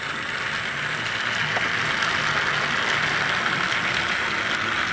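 Battery-powered Trackmaster Duchess toy engine running along plastic track with its tender and coach: the steady whirring rattle of its small motor and gears, growing slightly louder as it goes.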